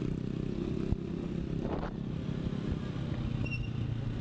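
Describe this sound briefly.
Dirt bike engine running steadily while being ridden on the road, its pitch drifting slightly up and down with changes in speed.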